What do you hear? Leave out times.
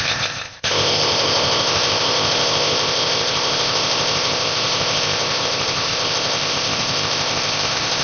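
Toyota Hilux Vigo 3.0 diesel (1KD-FTV four-cylinder common-rail turbodiesel) running steadily at idle after its overhaul.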